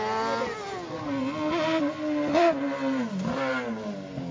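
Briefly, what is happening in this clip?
A competition car's engine revving hard and lifting off again and again through the slalom course.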